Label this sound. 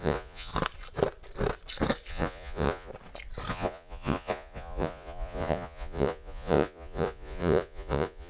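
chewing ice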